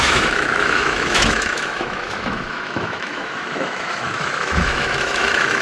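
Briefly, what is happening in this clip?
Irregular knocks, clatter and rattles of a steel drain-cleaning cable and drain machine being handled and set up on a tile floor, over a steady faint hiss.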